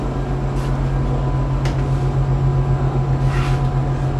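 Inside a passenger train: a steady low drone from the train's motor and running gear, with a slight pulsing, a couple of faint clicks and a brief hiss about three and a half seconds in.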